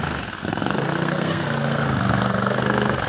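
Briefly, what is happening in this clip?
Can-Am Renegade XXC 1000R quad's V-twin engine revving up and dropping back again and again as it is ridden over rough ground, with brief lulls when the throttle is let off.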